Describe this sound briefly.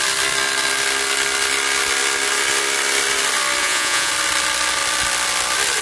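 Flex 24V cordless impact driver, on a 2.5Ah battery, driving a long screw into a wood beam.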